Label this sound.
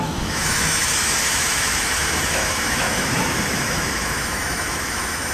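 air brake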